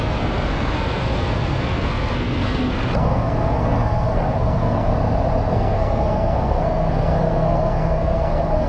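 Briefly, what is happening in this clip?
Two-stroke engine and propeller of an Avid light aircraft.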